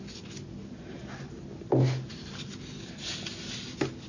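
Soft handling of a cardboard box and an Apple HomePod speaker as it is lifted out, with one sharp knock about two seconds in and a fainter click near the end.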